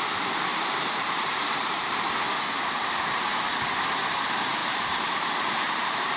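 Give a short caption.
Steam locomotive No. 1638, a GWR 1600 class pannier tank, blowing off: its safety valves have lifted and vent steam in a steady hiss, the sign that the boiler has reached full working pressure.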